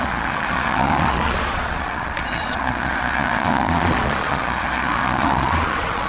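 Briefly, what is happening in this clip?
Road traffic noise.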